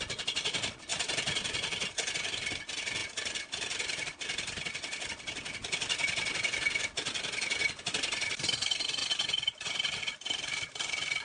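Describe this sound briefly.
Hand-held turning tool cutting into a large log spinning on a wood lathe: a rough, rapid chattering scrape with a high whine through it, broken by brief gaps as the tool leaves the wood.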